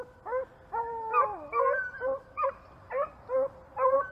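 A pack of beagles baying on a rabbit's trail: a string of short, pitched bays about two a second, with one longer drawn-out howl about a second in.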